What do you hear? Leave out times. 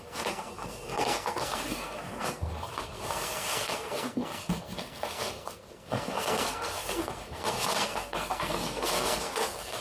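Corrugated cardboard box being turned over and its flaps opened by hand: irregular rustling and scraping of cardboard, with a few sharper knocks.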